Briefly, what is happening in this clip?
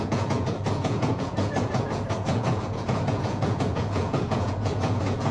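Vekoma mine train coaster climbing its lift.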